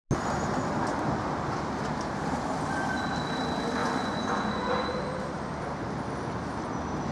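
Steady city street traffic noise, with a few faint high tones partway through; it starts abruptly just after the beginning.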